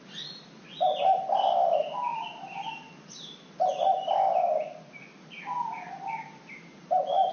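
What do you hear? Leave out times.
Spotted dove (derkuku) cooing a repeated phrase.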